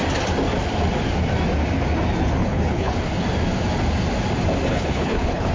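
Heritage tram running along the rails, heard from on board: a steady rumble of wheels on the track.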